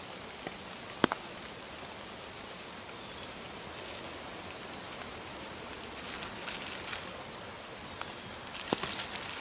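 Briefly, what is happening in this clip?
A crinkly plastic bag of hot Cheetos being handled, crackling in several separate bursts over a steady outdoor hiss.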